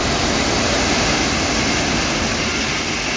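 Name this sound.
dump truck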